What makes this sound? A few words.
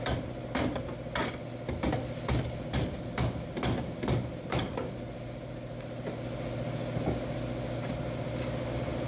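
hammer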